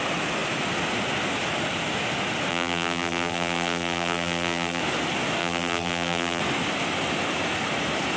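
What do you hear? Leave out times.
Waterfall cascading over several dark rock ledges, a loud, steady rush of falling white water.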